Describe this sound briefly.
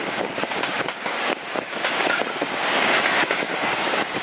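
British Rail Class 52 'Western' diesel-hydraulic locomotive on the move, heard from its cab window, with steady wind and wheel-on-rail noise.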